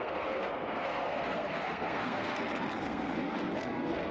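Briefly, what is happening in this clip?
Dassault Rafale C's twin Snecma M88 turbofans running loud and steady, in afterburner as the jet climbs away.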